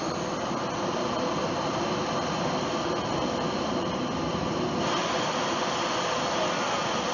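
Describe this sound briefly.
High-velocity propane forge burner running at high fuel output, a loud, steady jet-like rush of gas and flame.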